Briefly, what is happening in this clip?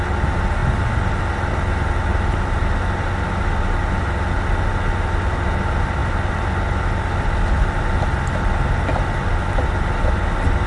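Steady room tone: an even hum and hiss with a faint constant whine, and no distinct events.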